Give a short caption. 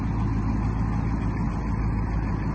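1971 Mercury Cougar's V8 engine running as the car drives slowly, growing gradually louder as it comes closer.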